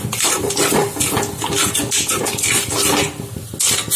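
Steel ladle scraping and tapping against an aluminium kadai while stirring thick, milky suji kheer, in irregular strokes.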